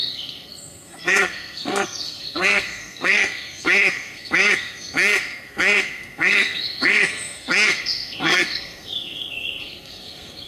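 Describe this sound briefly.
Live decoy hen duck quacking in one long unbroken run.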